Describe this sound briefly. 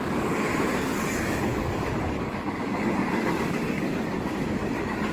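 Freight train of tank cars and covered hoppers rolling past close by at about 40 mph: a loud, steady rumble and rattle of steel wheels on the rail.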